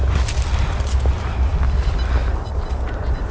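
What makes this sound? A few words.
metal detector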